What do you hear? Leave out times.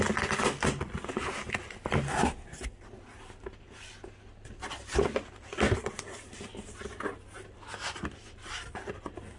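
Cardboard box and packaging of a cordless power tool kit being opened and handled: tearing, rustling and scraping with scattered clicks and knocks.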